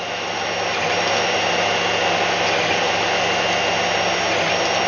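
A 3D printer running a print: a steady whirring hum from its fans and motors, fading in over about the first second.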